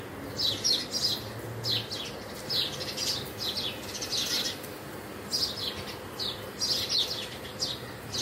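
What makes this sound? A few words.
songbird flock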